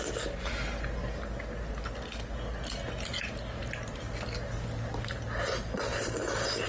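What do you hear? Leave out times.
Close-miked chewing and mouth sounds of someone eating roasted beef bone marrow, with short clicks and scrapes of a metal utensil digging marrow out of the bones and a few louder noisy spells of eating.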